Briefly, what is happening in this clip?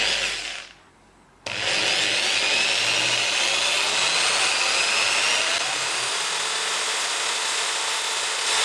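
Corded electric drill spinning a chopstick against a wood block: a short burst.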